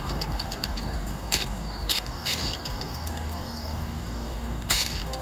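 Outdoor ambience: a steady high-pitched insect drone over a low rumble of distant traffic, with a few sharp clicks about one, one and a half, two and four and a half seconds in.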